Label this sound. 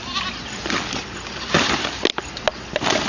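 goat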